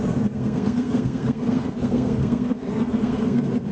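Steady low mechanical hum with several held low tones, like street traffic or a running engine, unchanged throughout.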